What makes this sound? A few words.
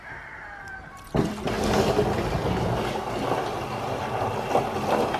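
pouring liquid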